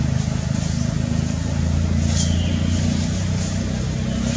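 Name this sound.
vehicle engine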